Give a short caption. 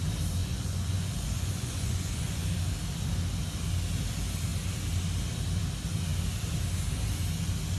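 Compressed-air spray gun hissing steadily as it sprays base-coat paint, over a steady low hum.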